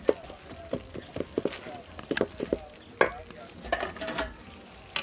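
A wooden spoon stirring a tomato and vegetable sauce in a metal pot, knocking against the pot's sides in a quick run of ringing clinks over a soft cooking hiss. In the second half the stirring stops and a few sharper, scattered clanks of metal being handled follow.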